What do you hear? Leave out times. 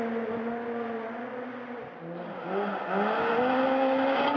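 Ford Fiesta R2 rally car's 1.6-litre four-cylinder engine revving hard on gravel, its pitch climbing and dropping again and again through gear changes and lifts.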